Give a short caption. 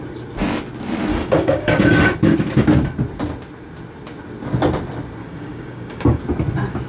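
Dishes, pans and cutlery clattering as kitchenware is handled: scattered knocks.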